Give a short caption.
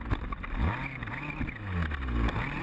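Two-stroke gas engine of a large-scale RC buggy, heard from on board, revving up and dropping back again and again as the throttle is worked around the track, over a steady hiss.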